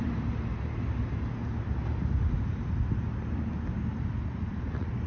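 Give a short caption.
Steady low outdoor rumble with no speech.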